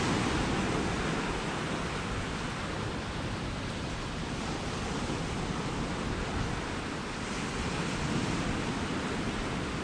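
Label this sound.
waves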